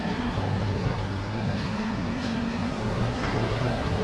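Steady low background hum of an indoor shopping mall's ambience, with a faint held tone that fades out near the end.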